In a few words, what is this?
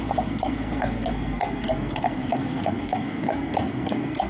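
horse hooves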